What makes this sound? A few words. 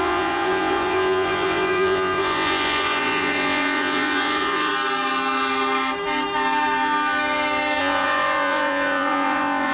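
truck horn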